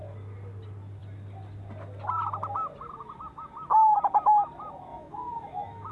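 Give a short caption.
Zebra dove (perkutut, silver colour variety) cooing.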